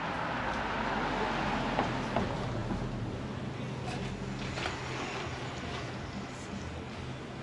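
Road traffic: a vehicle passing on the road alongside, its tyre and engine noise swelling about two seconds in and slowly fading, with a low steady engine hum.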